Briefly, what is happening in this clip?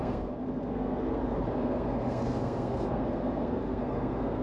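Steady engine and road noise of a Mahindra Thar climbing a winding mountain road, heard from inside the cabin, with a constant low hum under it.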